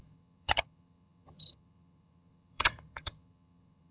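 A few sharp clicks over a faint steady electrical hum: a quick double click under a second in, a short high blip around a second and a half, then three clicks close together near three seconds, the first of them the loudest.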